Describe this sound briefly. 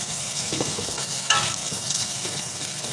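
Chopped onion and garlic frying in hot oil in a large aluminium pot, a steady sizzle with occasional scrapes and knocks of stirring.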